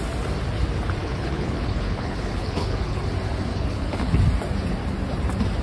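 Outdoor street background noise: a steady low rumble with wind on the microphone and a few faint soft knocks.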